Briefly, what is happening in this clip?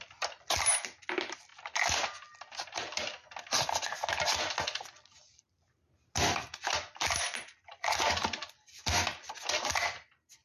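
Hard plastic clicking and rattling from a toy Lee-Enfield No.1 Mk III rifle's bolt action being handled and worked.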